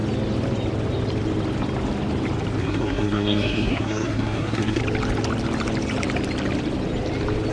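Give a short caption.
Minn Kota electric trolling motor running with a steady low hum, with water trickling and splashing around the boat.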